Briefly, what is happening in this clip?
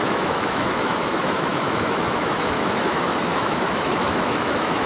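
Mountain stream rushing steadily over rocks in white-water rapids.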